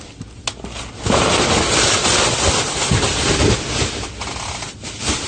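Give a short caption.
Thin plastic shopping bag rustling as it is handled and shoes are dug out of it.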